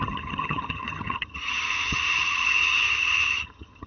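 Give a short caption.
Scuba diver breathing through a regulator underwater.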